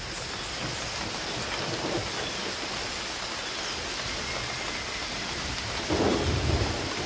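Steady rain falling, with a low roll of thunder swelling about six seconds in.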